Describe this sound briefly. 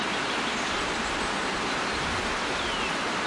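River water flowing in a steady rush.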